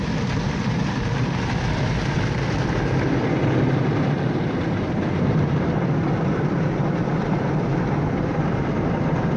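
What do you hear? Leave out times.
Automatic car wash heard from inside the car's cabin: water and foam spraying and washing over the windshield and body. It makes a loud, steady rushing noise, heaviest at the low end.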